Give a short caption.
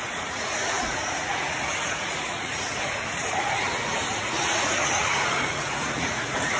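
A pack of 1/8-scale electric RC truggies racing on a dirt track, giving a steady rushing noise.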